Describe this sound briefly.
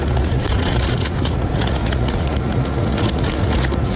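Brown paper takeout bag crinkling and rustling in irregular crisp crackles as it is handled and its top folded over, over a steady low hum.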